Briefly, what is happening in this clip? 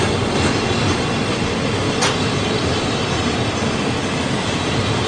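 Coal freight train's hopper wagons rolling steadily past, a continuous rumble of steel wheels on rail.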